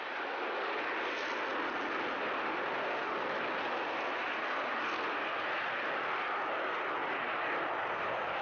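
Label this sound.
jet engine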